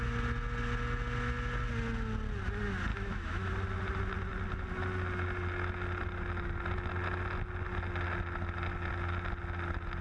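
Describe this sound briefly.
Middleweight superbike engine heard onboard at racing speed with wind rush.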